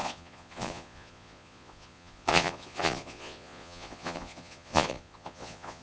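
A brown paper bag and a rolled-up crisp packet rustling and crinkling in short, separate spells as a kitten paws and pushes at them, the loudest about two and a half seconds in and again about five seconds in.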